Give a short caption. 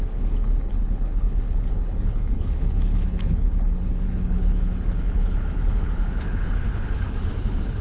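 Steady low rumble of a car's engine and tyres heard from inside the cabin while driving slowly.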